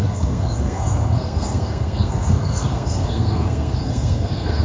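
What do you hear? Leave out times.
Outdoor ambience: a steady low rumble with faint, scattered high chirps of small birds.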